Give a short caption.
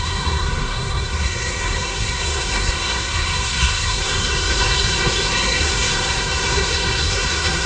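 YU XIANG F06 EC135 electric RC scale helicopter in flight: a steady whine from its motor and rotors, the pitch drifting slightly, over a low rumble.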